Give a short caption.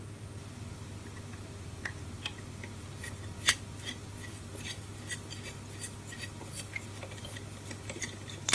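Small metallic clicks and scrapes of a screwdriver and long-nose pliers tightening the stiff screw and nut of a chassis-mounted connector socket, the screw binding on paint on its thread.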